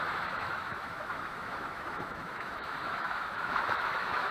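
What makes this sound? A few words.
sea waves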